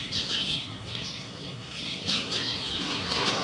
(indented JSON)
{
  "title": "Berlin Bürknerstr., backyard window - sparrows in front of my window",
  "date": "2008-09-10 12:00:00",
  "description": "10.09.2008 12:00\nall at once there were a bunch of clamorous sparrows in front of my window",
  "latitude": "52.49",
  "longitude": "13.42",
  "altitude": "45",
  "timezone": "Europe/Berlin"
}